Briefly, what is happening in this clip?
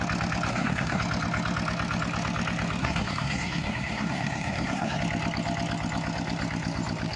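Two-wheel walking tractor's single-cylinder diesel engine running steadily with an even rapid chugging, while the tractor drives its steel cage wheels through flooded paddy mud.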